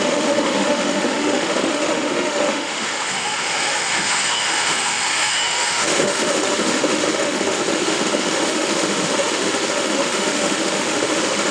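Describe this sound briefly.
Concrete block making machine running with a loud, steady mechanical din.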